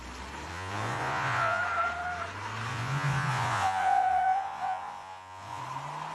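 Mahindra Thar's engine revving up and falling back three times while its tyres squeal in bursts as it drifts round in circles on tarmac.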